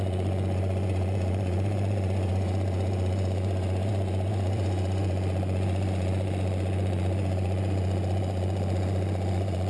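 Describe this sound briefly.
International 1066 tractor's engine running steadily at low, even speed as the tractor drives slowly, with a loud, constant low hum and no revving.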